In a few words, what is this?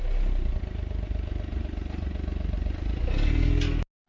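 vehicle engine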